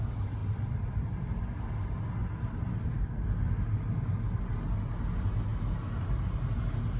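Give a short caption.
Car cabin noise while driving: a steady low rumble of engine and tyres on the road, heard from inside the car.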